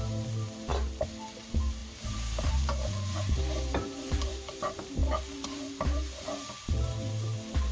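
Vegetables sizzling as they are stir-fried in a granite-coated wok. A wooden spatula scrapes and knocks against the pan, with sharp clicks about once or twice a second over a steady sizzle.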